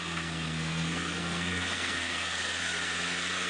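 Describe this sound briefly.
Land Rover four-by-four's engine revving up and down as it crawls over rough off-road ground.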